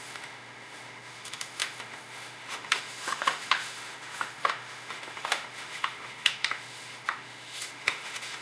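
Origami paper crackling and rustling as it is folded and creased by hand: scattered sharp crackles, busiest in the middle, over a faint steady hum.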